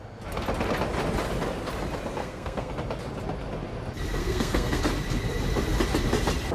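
Subway train running, heard from inside the car: a steady rumble with rapid clatter of the wheels over the rails. A faint steady whine joins about halfway through.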